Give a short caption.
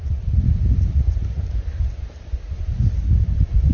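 Wind buffeting the microphone.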